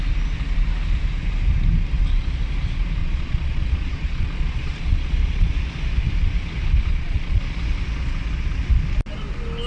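Wind buffeting the microphone: a low, irregular rumble over a steady background hiss. The sound drops out briefly about eight and a half seconds in.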